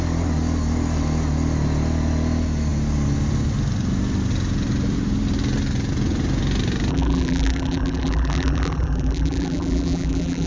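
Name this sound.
ATV engine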